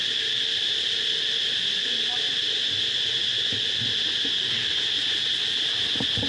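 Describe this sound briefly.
Steady, high-pitched insect chorus, an unbroken drone that holds the same pitch and level throughout.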